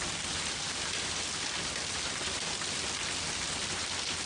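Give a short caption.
Heavy rain mixed with hail pelting down: a dense, steady hiss scattered with many sharp ticks of hailstones striking.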